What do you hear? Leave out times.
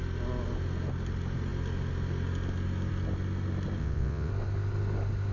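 Kymco Super Z 125 scooter engine running steadily at cruising speed, a constant low drone with road and wind noise, heard from the rider's seat.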